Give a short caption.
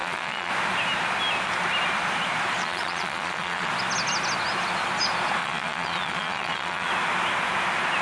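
Outdoor ambience: a steady faint hiss and low hum, with small birds giving short high chirps now and then.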